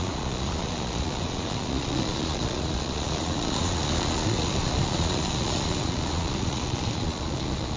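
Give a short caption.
Rough sea surf breaking over rocks and washing up the shore.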